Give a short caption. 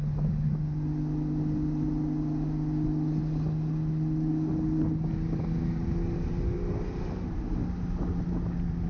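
1978 Datsun 280Z's straight-six engine and exhaust running under cruising load.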